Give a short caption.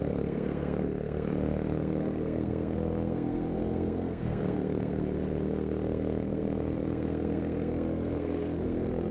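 Motorcycle engine running under way, its note climbing as it accelerates and dropping back several times as the bike changes gear or eases off.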